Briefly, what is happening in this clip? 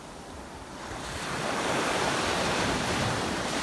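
Small ocean waves breaking and washing up a sandy beach.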